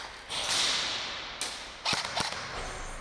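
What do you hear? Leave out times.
Airsoft guns firing during close-quarters play.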